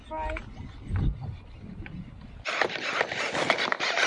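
Wind rumbling on the microphone with a short vocal sound, then from about two and a half seconds in a steady hiss with fine crackle as a baitcasting reel is cranked to bring in a hooked largemouth bass.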